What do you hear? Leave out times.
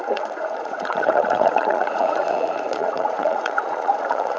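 Scuba divers breathing through their regulators underwater.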